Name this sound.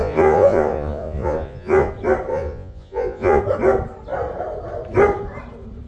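dog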